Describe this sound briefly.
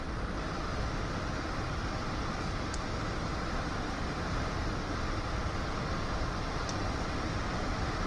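Steady rush of air and jet engine noise inside the cockpit of a Cessna Citation XLS business jet in flight.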